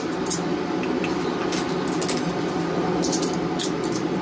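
Small metallic clicks and ticks of a CYC X1 Stealth mid-drive motor housing and its bracket hardware being handled and fitted to a bike frame with a hex key, several sharp clicks spread through, over a faint steady hum.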